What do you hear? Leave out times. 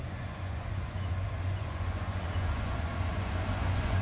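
A Class 66 diesel locomotive hauling a train of wagons approaches and runs through the station.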